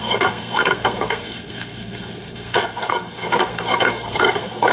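Sliced mushrooms and onion being stir-fried in a pot, turned with a metal spoon in irregular scraping strokes over a light sizzle.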